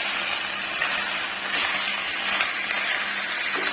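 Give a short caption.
Chicken pieces with sliced garlic and ginger sizzling in hot oil in a ceramic-coated wok as a spatula stirs them, with a few light scrapes and knocks. The chicken is being stir-fried until it gives off its own fat.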